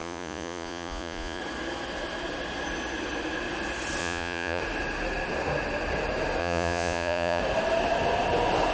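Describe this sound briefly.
Taipei Metro C381 train pulling out of the station, its motor whine rising in pitch as it picks up speed.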